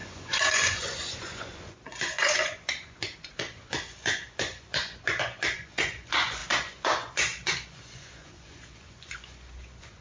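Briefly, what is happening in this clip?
Chopsticks and a metal fork clinking and scraping against a saucepan as pasta is eaten straight from the pan.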